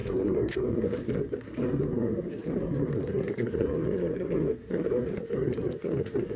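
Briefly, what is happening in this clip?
Mountain bike descending a dirt forest trail at speed: a loud, steady low rumble of wind buffeting the camera microphone and tyres on the ground, with frequent clattering knocks as the bike goes over bumps.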